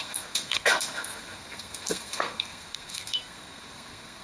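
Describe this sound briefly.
Small dog tugging laundry out of a front-loading washing machine drum: rustling cloth and scuffling.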